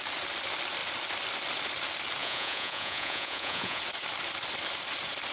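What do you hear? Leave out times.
Steady rain falling.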